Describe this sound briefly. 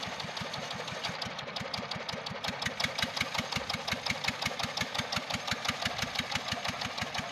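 Small tractor engine running steadily under load as it pulls a disc plough through the soil, with an even, rapid pulsing beat.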